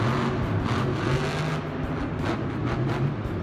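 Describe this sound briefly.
Full-size monster truck engines, supercharged V8s, revving hard and rising and falling as the trucks accelerate, jump and turn on the dirt arena floor.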